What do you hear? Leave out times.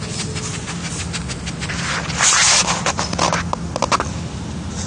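A dog sniffing and snuffling with its nose in the grass while hunting a small lizard, with rustling.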